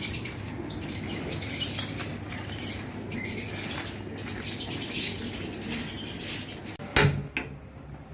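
Small birds chirping and twittering over a low steady background rumble, with one sharp knock about six and a half seconds in.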